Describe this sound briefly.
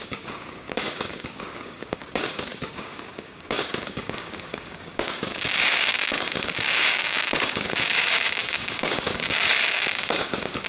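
Neptun 32-shot consumer fireworks battery (cake) firing.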